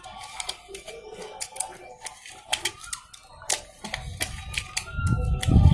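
Irregular small plastic clicks and taps as a tape measure's plastic case and reel are handled and fitted together. From about three and a half seconds in, a low rumble builds up underneath.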